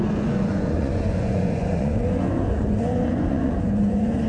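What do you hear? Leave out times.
Speedway race car engines revving and easing off as the cars lap the oval, the pitch rising and falling again and again.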